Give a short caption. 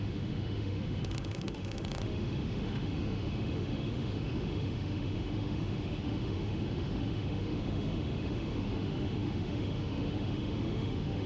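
Steady cabin noise of a Boeing 747-8i in flight, heard from a seat over the wing.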